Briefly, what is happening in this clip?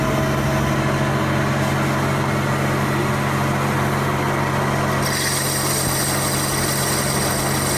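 A metal lathe runs steadily with a low hum, boring out the bore of an aluminium (Diasil) Yamaha cylinder block to enlarge it for a pressed-in liner.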